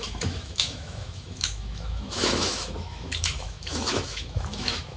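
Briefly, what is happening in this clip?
Eating by hand: wet chewing and smacking, with fingers squishing and mixing rice and egg curry on steel plates. The sounds come as irregular squelches.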